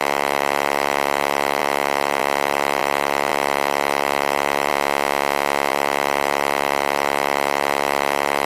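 A steady buzzing drone holding one pitch, with many even overtones and a fast flutter in its loudness, unchanging.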